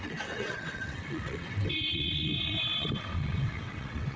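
Motorcycle engines running as traffic moves off over a level crossing. A vehicle horn honks once about two seconds in, held for about a second, loudest of all.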